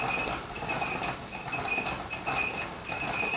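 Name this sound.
hamster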